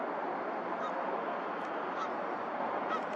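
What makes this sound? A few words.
bird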